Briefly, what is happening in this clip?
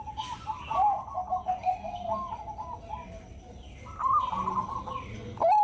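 Zebra dove (perkutut bangkok) cooing.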